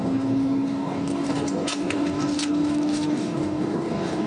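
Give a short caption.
Airbus A320-214's CFM56 jet engine spooling up during start, heard from the cabin.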